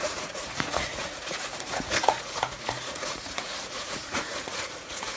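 A rolled diamond painting canvas and its white backing sheet being rewound by hand the other way round: paper rustling with many light taps and clicks.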